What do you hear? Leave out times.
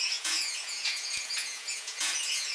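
Broken drinking-glass shards being handled on a hard floor: scattered small clinks and ticks.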